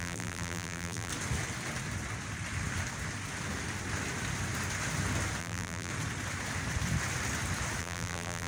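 Rain falling steadily, an even hiss.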